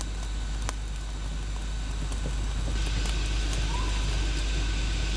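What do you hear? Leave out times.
Small campfire of dry twigs burning and crackling.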